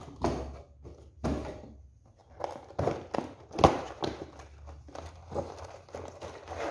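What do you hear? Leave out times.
Rigid clear plastic packaging trays being handled as bulb cameras are lifted out: a run of irregular clicks, knocks and crackles.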